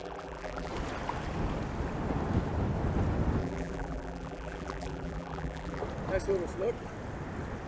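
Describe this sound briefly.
Wind buffeting the microphone over choppy water lapping around a wader.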